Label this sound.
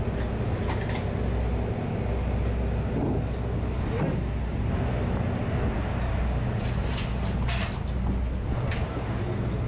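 machine hum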